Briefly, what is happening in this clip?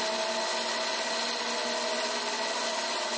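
CNC lathe turning a metal cylinder: a steady whine from the spinning spindle and the cutting tool on the workpiece.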